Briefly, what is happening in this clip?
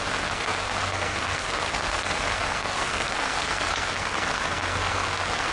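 Heavy, steady downpour of rain, with a few sharp clicks scattered through it.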